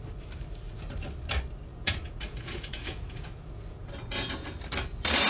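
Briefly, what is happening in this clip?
Steel tubes and brackets knocking and clinking against each other and the metal bench top as a frame is fitted together.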